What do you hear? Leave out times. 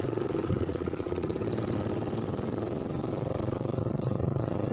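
Engines running close by: a steady engine drone, with a motor scooter's engine passing at close range.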